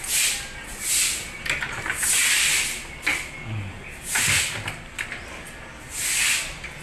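Plywood kitchen cabinet door being swung open by hand, with a few light clicks and a couple of soft knocks from the door. Over it, a hissing noise swells and fades every second or two and is the loudest sound.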